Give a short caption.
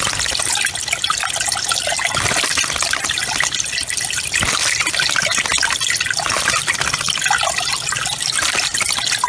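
Small rock waterfall trickling and dripping into a shallow backyard bird pond.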